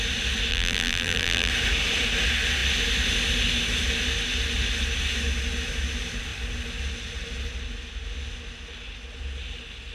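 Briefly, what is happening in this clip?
Steady wind rush and road noise of a BMW R1200 motorcycle ridden at speed, with a low engine rumble underneath.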